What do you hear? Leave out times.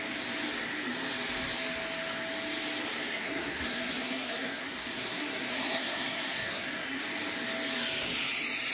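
Shark upright vacuum cleaner running steadily on a thick shag rug, its motor giving a constant whine.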